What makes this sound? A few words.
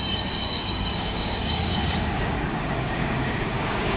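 jet airliner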